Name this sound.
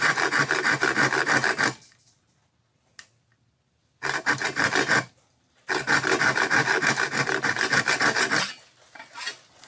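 sanding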